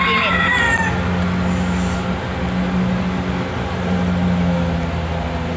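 A rooster crows once about a second long at the start, over the steady low drone of a rice harvester's engine working the field.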